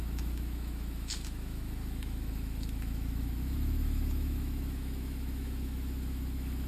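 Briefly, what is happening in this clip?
A 2015 Honda Civic Si's 2.4-litre four-cylinder idling as the car creeps backward.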